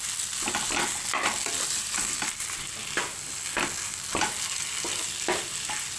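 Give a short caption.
Spatula stirring and mashing a thick chicken-and-potato samosa filling in a non-stick wok, scraping and tapping against the pan at an irregular pace over a steady frying hiss.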